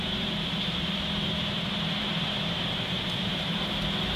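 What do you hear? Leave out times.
Steady mechanical drone of a vehicle inspection bay: a low hum from idling cars and workshop machinery, with an even hiss over it, unchanging throughout.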